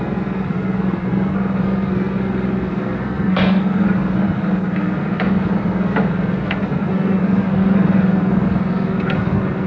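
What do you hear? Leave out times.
Box truck's engine running at steady road speed, a continuous drone.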